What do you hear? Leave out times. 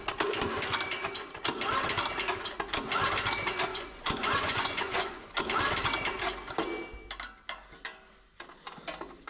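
Tiller's 178F single-cylinder diesel engine being turned over.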